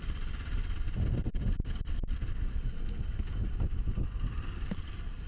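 Hero XPulse 200's single-cylinder engine running at low road speed with a continuous low rumble, picked up through the rider's clip-on lavalier mic.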